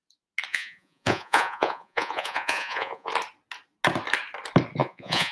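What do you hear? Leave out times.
Silence.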